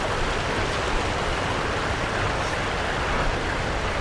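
Shallow glacial stream running steadily over slate rocks and a small cascade, an even rushing wash of water, with a couple of faint knocks in the first second or so.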